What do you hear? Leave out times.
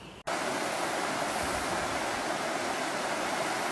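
Muddy river in flood after heavy rain, its high water rushing and churning over rapids in a loud, steady rush.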